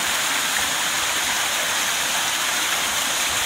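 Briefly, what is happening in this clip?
Water splashing and running steadily where it spills from pebble-covered artificial rocks into a shallow pond.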